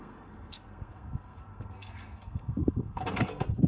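Tools clinking and knocking on metal while working on the front coil-spring suspension. There are a few single clicks, then a flurry of sharp metallic clinks and knocks about two and a half to three and a half seconds in.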